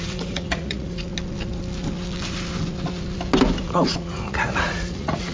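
Small clicks and scrapes of a screwdriver prying at a stuck valve cover on a BMW N62 V8, over a steady low hum. About three and a half seconds in come two loud short sounds, the second falling in pitch, as the cover is forced.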